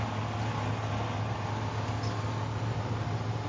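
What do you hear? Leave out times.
Twin-turbocharged, alcohol-injected V8 of a Pro Mod drag car idling steadily during warm-up.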